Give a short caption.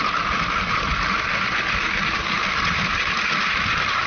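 Lego model train's small electric motor running with a steady whine as the train travels along plastic track, over an uneven low rumble.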